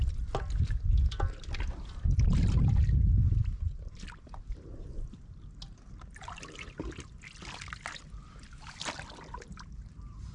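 Shallow pool water sloshing and trickling as a woven bamboo scoop basket and hands move through it, with a louder slosh about two to four seconds in, then lighter splashing and dripping.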